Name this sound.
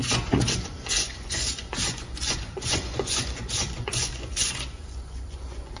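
ratchet wrench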